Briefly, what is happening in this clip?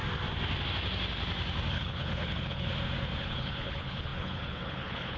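Freight train of container and tank cars rolling past, a steady loud rumble of wheels on rail with a constant high hiss over it.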